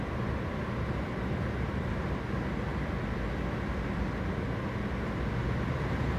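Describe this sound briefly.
Steady running noise of a moving passenger train heard from inside the car.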